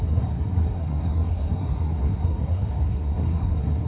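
Steady low roar of a gas-fired glory hole burning in a glassblowing hot shop, while a piece on a blowpipe is reheated in it.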